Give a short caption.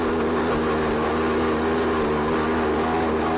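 Jawa 50 type 21 Pionýr moped's 50 cc single-cylinder two-stroke engine running under load while ridden, geared with a 14-tooth sprocket. The revs hold fairly steady with small wavers.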